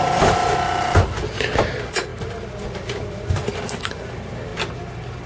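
Sony MHC-ZX30AV mini system's CD changer mechanism running on elastic bands fitted in place of its worn belts: a steady whine that stops about a second in, then scattered light clicks. The tray does not eject, and the owner doubts the makeshift belts will work.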